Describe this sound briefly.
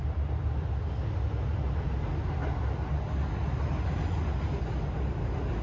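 R160 New York City subway train running on the rails, a heavy low rumble that grows steadily louder.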